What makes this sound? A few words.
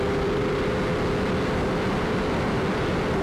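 motorcycle engine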